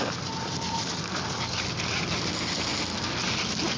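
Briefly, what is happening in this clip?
Dachshund puppies' paws pattering faintly on loose pea gravel as they move about.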